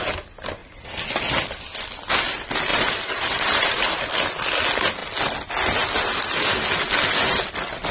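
Parcel packaging crinkling and rustling with many sharp crackles as it is handled and opened.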